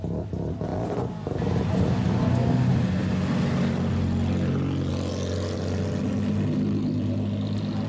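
Modified cars with loud exhausts driving slowly past one after another, engines running with a low burble. An engine revs up, rising in pitch, about halfway through.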